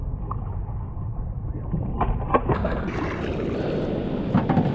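Wind and water noise aboard a small fishing boat at sea: a rough low rumble, joined about two seconds in by a wider rushing hiss, with a few sharp knocks. It cuts off suddenly near the end.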